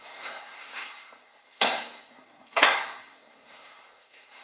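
A backpack being handled: rustling and crinkling of its stiff fabric, with two sharp crinkles about a second apart in the middle.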